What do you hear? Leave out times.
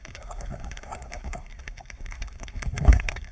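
Underwater sound picked up by a GoPro in its waterproof housing: a steady low rumble of water with frequent small clicks and a few heavier knocks.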